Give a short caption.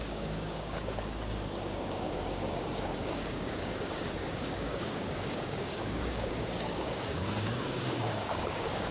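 Steady rush of water and road noise from a vehicle driving through floodwater on a wet road, with a low engine hum underneath.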